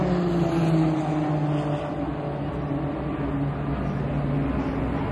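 Racing car engine at speed on the track. Its note falls in pitch over the first two seconds as the car goes by, then holds steady.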